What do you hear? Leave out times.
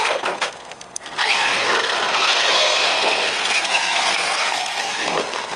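Thunder Tiger EB4 G3 electric RC truck's motor and drivetrain whining, rising and falling in pitch as the throttle is worked, with tyres churning loose gravel. The whine drops away briefly a few times as the throttle is let off.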